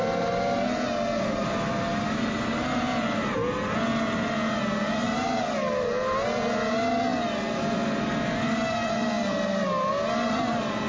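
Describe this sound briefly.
Electric motors of the Apex radio-controlled aircraft in flight, a continuous whine whose pitch keeps rising and falling with the throttle.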